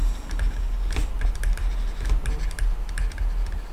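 A stylus writing on a tablet: a string of small, irregular taps and clicks as it strokes out handwriting.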